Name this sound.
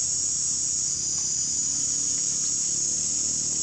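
insects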